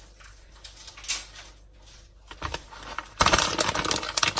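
Plastic shredded-cheese bag crinkling and rustling as it is shaken out over the dish, starting suddenly about three seconds in with a dense crackle.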